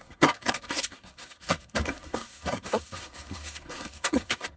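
Plastic wrapping crinkling and rustling, with clicks and light knocks from a styrofoam packing box, as a plastic-wrapped foam glider fuselage is freed and lifted out. The noise is irregular, with a sharp click about half a second in.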